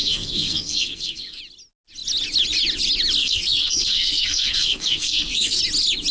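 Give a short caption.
Dense chorus of many small songbirds chirping and twittering.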